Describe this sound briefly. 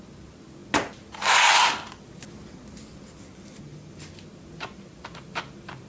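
Handling noises on a workbench as a cardboard sheet, the rusty twisted steel bar and a plastic cup are set down.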